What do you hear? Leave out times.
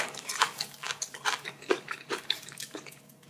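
Close-miked eating of spicy ramyeon noodles: steady wet chewing and lip smacking with short slurps, and some crunchy bites.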